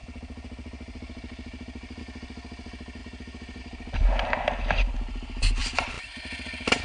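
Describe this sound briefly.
Quad (ATV) engine running on a rough dirt trail.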